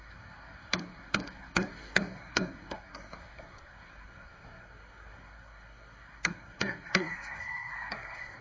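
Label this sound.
hammer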